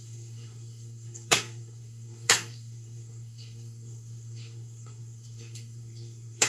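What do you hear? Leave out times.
A long thin utensil stirring in a small metal pot on a gas stove, knocking against the pot with several sharp clicks, over a steady low hum.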